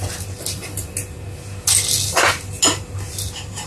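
A few short, faint clicks and knocks in the second half as screws and a screwdriver are handled against a metal table frame during assembly.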